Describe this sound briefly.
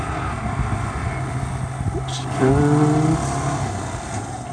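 Yamaha Raptor 350 quad's single-cylinder four-stroke engine running as it rides closer, growing louder.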